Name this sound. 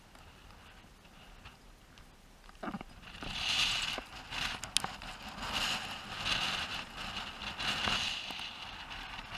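wind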